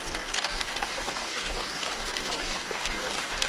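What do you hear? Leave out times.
Small creek trickling over rocks, a steady soft water sound.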